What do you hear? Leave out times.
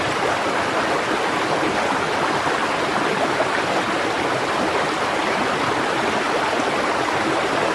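Shallow rocky stream rushing and splashing over a low cascade, a steady even sound of running water.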